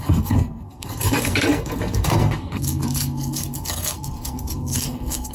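Kitchen scissors snipping through a lake whitefish's fins, a few sharp snips, then a knife scraping the scales off the fish in quick repeated strokes from about two and a half seconds in.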